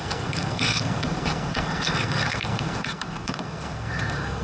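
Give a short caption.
A metal pick scraping and picking at the old carburetor gasket on the intake of a Stihl MS210 chainsaw: a run of small, irregular clicks and scratches over a faint low steady hum.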